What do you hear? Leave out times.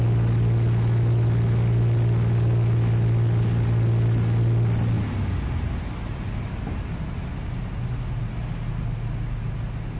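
Cabin noise of a Zlin Z-43 light aircraft on approach: its piston engine and propeller run steadily at one constant pitch.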